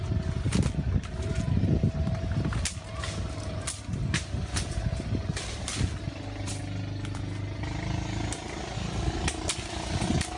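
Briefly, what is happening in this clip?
Twigs and dry branches cracking and leaves rustling underfoot as people push through dense undergrowth, with many sharp snaps.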